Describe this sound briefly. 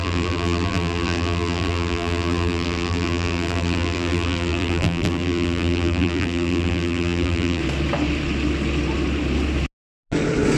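Deep frying: battered grouper sizzling and bubbling in a wok of hot oil, with a few light clicks of the metal ladle against the wok.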